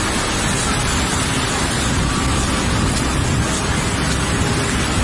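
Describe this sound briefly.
Muddy floodwater rushing through a concrete channel in a flash flood: a steady, even rushing roar of water without a break.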